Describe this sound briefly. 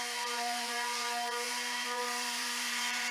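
Handheld electric orbital sander running steadily on a cabinet door, its motor giving an even whine over the rasp of the pad on the surface.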